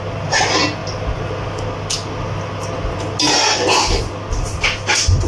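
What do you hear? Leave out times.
Metal spoon clinking and scraping against a glass baking dish while spreading meat sauce over pasta: a few separate knocks.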